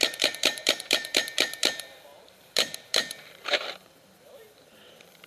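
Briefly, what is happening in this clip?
Paintball marker firing close by.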